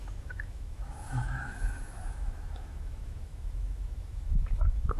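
Low, steady room rumble in a pause, with a short nasal or throat sound from a reclining person about four and a half seconds in.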